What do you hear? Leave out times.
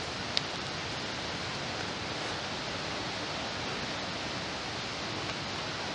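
Steady, even rush of water from the dam's discharge.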